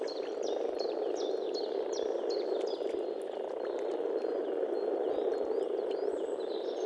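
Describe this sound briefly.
Chorus of many male European common frogs (Rana temporaria) calling together at a spawning pond. It is a continuous deep grumbling made through their vocal sacs, the males' breeding-season mating call.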